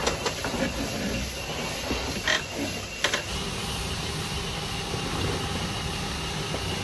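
Troller 4x4 off-roader's engine running at low revs as it crawls slowly through a deep dirt rut, with a few sharp knocks and clicks in the first half. The sound changes abruptly about three and a half seconds in to a steadier, even engine hum.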